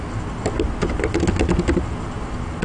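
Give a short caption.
Typing on a computer keyboard: keys clicking in short, irregular runs.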